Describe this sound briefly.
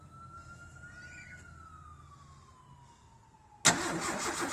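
A faint siren rises and falls over a low hum.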